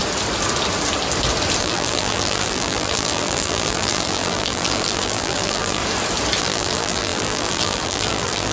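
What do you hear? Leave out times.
Steady heavy rain falling on a wet tiled floor and garden plants, with many close drops splashing on the tiles.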